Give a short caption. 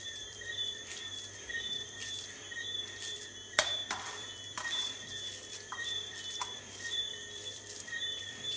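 Ground beef being squeezed and shaped by hand into patty balls in a stainless steel mixing bowl, with a dozen or so short knocks of hand and meat against the bowl. A steady faint hum runs underneath.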